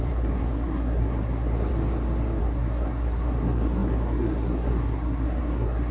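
Steady low droning hum that holds level and pitch throughout, with no speech.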